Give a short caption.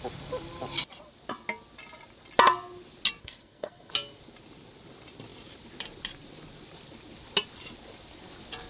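A metal ladle scraping and clinking against a large pot as steamed rice is scooped out and served onto a platter.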